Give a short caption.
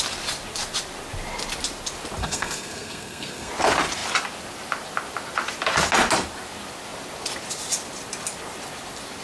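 Irregular light clicks and taps of small foam pieces, a hot glue gun and a 3D-printed part being handled on a workbench.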